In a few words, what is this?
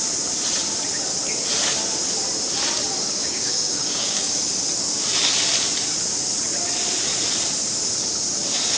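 insects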